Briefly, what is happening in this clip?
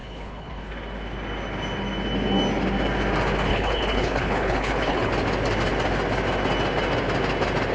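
A vehicle passing by.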